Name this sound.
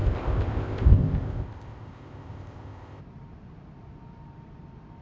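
wind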